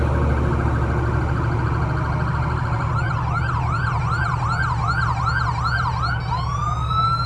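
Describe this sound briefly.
Sirens of emergency vehicles driving past in procession.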